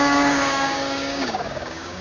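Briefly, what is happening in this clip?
Two-stroke mountain snowmobile engine held at high revs in deep powder.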